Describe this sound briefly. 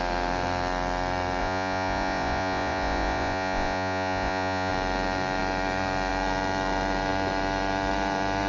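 BBR Tuning 66/80cc two-stroke motorized-bicycle engine running at a steady cruising speed under way.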